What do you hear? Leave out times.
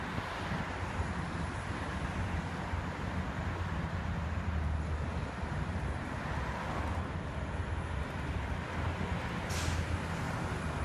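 Road traffic on a city street: a steady rumble of car and truck engines and tyres.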